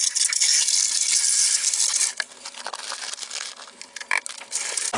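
Garden hose nozzle on a high-pressure spray hissing into a plastic tub of water, weights and oxalic acid powder as the powder is poured in. About two seconds in the hiss drops away, leaving quieter water noise and a few small knocks.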